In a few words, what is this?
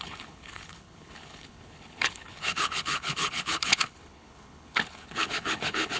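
hand saw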